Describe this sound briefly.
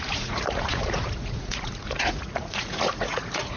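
Shallow water sloshing and wet mud squelching under hands and wading feet, with irregular sharp wet slaps and splashes.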